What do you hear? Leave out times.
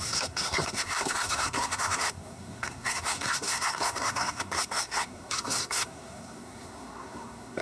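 Paintbrush scrubbing oil paint, in bursts of quick short strokes separated by brief pauses.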